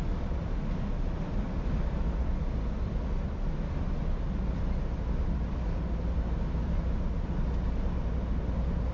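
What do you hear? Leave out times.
Scania S500 truck's 13-litre inline-six diesel running with a steady, even low drone, mixed with tyre and road rumble as the truck drives along.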